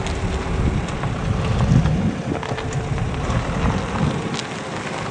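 Wind buffeting the microphone: a low, uneven rumble with a few faint clicks.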